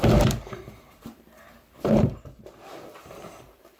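Two dull thuds of objects being handled and set down, one at the start with a brief scuffle and another about two seconds in.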